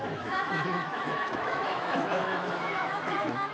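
Many voices talking over each other at a steady level: a theater audience chattering.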